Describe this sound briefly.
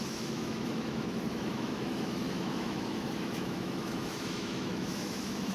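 Bottled-water production line machinery running: a steady mechanical hum from the conveyors and machines.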